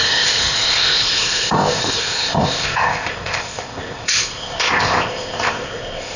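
Camera tripod being worked on by hand: a series of sharp clanks and clicks as its centre column and leg joints are handled while the broken centre-column joint is refitted. The loudest knock comes about two and a half seconds in.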